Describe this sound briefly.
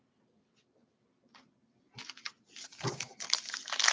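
Baseball card pack wrapper being torn open and crinkled by hand.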